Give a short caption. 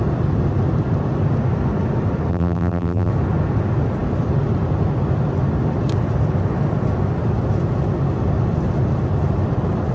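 Steady, low cabin drone of an Airbus A350-900 airliner in flight, from airflow and engine noise heard inside the passenger cabin.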